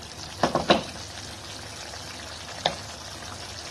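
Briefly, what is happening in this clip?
Ground beef in ketchup sauce sizzling steadily in a saucepan, with sharp clinks against the pan scattered through.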